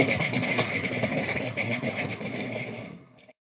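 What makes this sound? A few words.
engine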